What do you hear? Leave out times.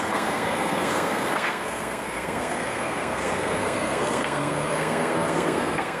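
City street traffic.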